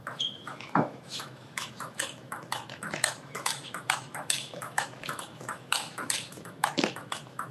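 Table tennis rally: a celluloid-type ball clicking off rubber-faced bats and the table top in a quick, even run of sharp ticks, with a couple of harder hits standing out.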